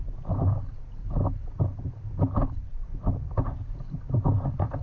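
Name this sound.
water slapping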